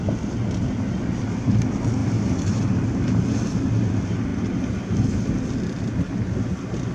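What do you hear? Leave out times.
Inside a moving vehicle: steady low road and engine rumble while driving along.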